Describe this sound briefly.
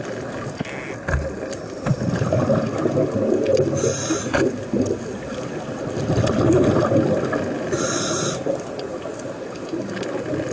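Scuba diver breathing through a regulator underwater.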